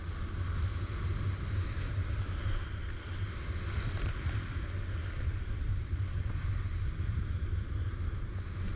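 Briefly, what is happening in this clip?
Whitewater rapids rushing around a kayak, heard close to the water from the boat.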